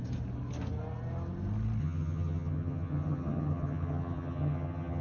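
Audi R8 sports car's engine pulling under throttle, its note climbing steadily from about one and a half seconds in as the car accelerates away.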